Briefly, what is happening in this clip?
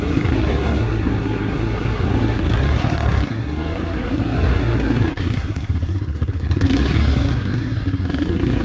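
ATV engine running steadily as the quad pushes through thick brush.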